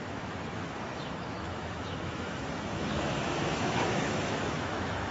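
Steady rush of wind on the microphone of a cyclist riding along city streets, with faint traffic noise, swelling slightly about three to four seconds in.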